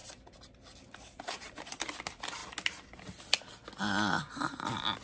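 Plastic packaging rustling and clicking in a run of small irregular snaps and crinkles as it is handled and cut open with scissors. A short hummed voice sounds about four seconds in.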